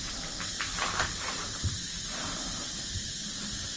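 Footsteps crunching on dry leaves and broken wooden debris, with a handful of short crackles in the first two seconds, over a steady high-pitched hiss.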